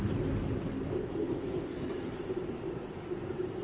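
A steady low rumble of a distant vehicle with a faint held hum, easing slightly in the second half.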